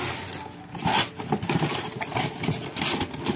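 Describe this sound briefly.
Packaging being handled during an unboxing: a cardboard figure box opened and a clear plastic bag crinkling and rustling in irregular bursts, with scrapes and crackles.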